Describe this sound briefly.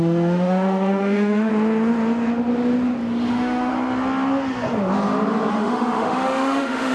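Alfa Romeo Giulia GTAm race car's twin-cam four-cylinder engine revving hard under full throttle, its pitch climbing and falling with the throttle and gear changes.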